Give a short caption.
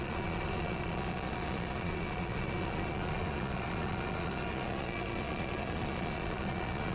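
Massey Ferguson 165 tractor's four-cylinder diesel engine running steadily, pulling a pneumatic seed drill, heard close up from the driver's seat.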